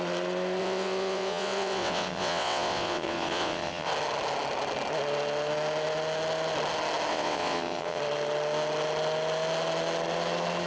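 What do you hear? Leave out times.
Suzuki GSX-R750 K5's inline-four engine at speed on track, its pitch climbing in long pulls and falling off several times.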